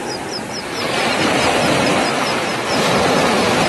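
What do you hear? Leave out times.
Shallow surf washing up on a sandy beach, a rush of water that swells and eases, with a small bird chirping rapidly behind it.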